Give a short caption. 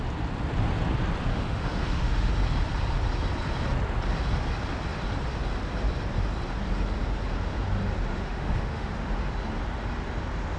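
Steady rushing noise of a bicycle ride on wet streets in the rain: wind buffeting the camera microphone and tyres on wet pavement.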